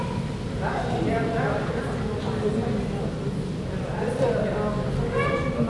Universitätsring, Halle (Saale), Germany - 0x7f
Recorded from my window with a Zoom H2n.
I am trying to work. A child's birthday is held in the yard. City noises all around